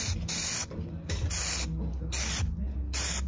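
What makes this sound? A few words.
spray can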